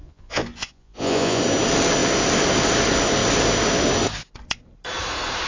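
Dyson V8 cordless stick vacuum running: a steady rush of air with a thin high whine. It cuts out with a few clicks in the first second and again after about four seconds, then runs on a little quieter.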